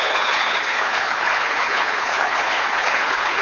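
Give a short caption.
Church congregation applauding steadily, with a few voices calling out over the clapping.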